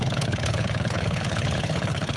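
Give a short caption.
Several racing lawn mowers' small engines running and revving as the mowers drive past.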